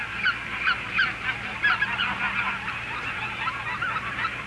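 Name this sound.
geese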